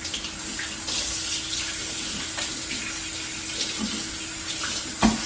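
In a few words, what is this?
water tap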